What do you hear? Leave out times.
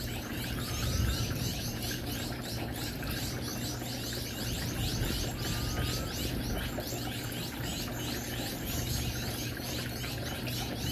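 A flock of Gouldian finches chirping and twittering continuously with many short, high calls, over the steady trickle of a rock water fountain and a low steady hum.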